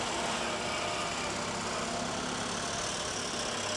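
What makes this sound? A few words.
motorcycle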